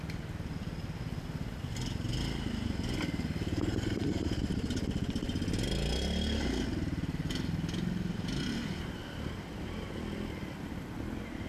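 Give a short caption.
Trials motorcycle engine idling and revving in short throttle bursts.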